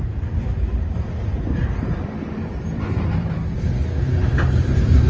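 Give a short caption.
Freight train of covered hopper cars rolling past.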